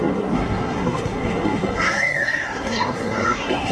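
Unclear chatter of passengers, children among them, over the steady low rumble of the moving train; a child's high-pitched call rises and falls about two seconds in.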